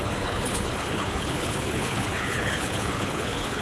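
Steady rushing noise of the heat source under a large pan of simmering tomato sauce, even throughout with no distinct sizzle or bubbling pops.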